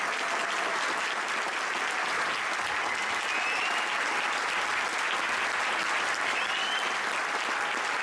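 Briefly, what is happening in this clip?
Large audience applauding steadily, with a few voices calling out over it.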